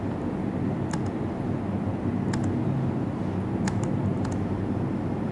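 A handful of sharp, irregular clicks, typical of laptop keys being tapped, over a steady low hum.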